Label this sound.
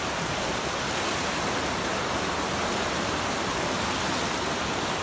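water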